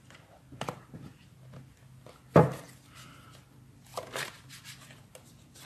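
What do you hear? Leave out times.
A deck of tarot cards being shuffled by hand.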